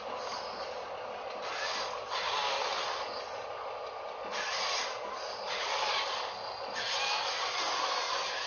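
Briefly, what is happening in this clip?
Huina remote-control dump truck's electric drive motor and plastic gearbox whirring as it drives over sandy ground, getting louder and softer as it moves.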